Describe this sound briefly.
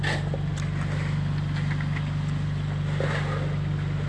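An engine running steadily, a low even hum, with a few faint knocks and clatter from fish and ice being handled.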